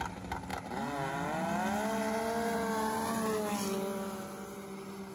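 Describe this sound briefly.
Race snowmobile engine at full throttle.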